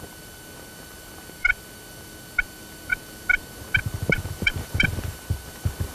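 Wild turkeys calling in a series of about eight short, clear notes that come faster toward the end. Soft rustling sits underneath the later notes.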